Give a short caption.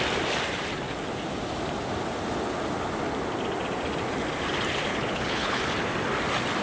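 Ocean surf.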